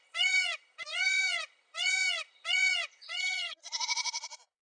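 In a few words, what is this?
animal calls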